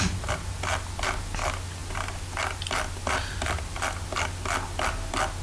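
Computer mouse scroll wheel turned steadily, ticking through its notches at about four clicks a second as a document is scrolled.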